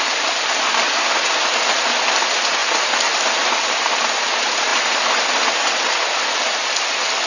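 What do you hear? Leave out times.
Heavy rain falling steadily: an even, unbroken hiss, with no thunder.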